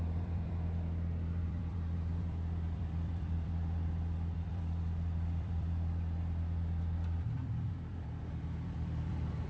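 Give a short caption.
A vehicle's engine running steadily while driving, heard from inside the cabin as a low, even hum.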